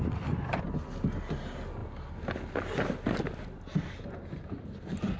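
Footsteps in snow with a series of irregular knocks and clatters as a car's boot lid is handled and lifted, ending in a sharper knock.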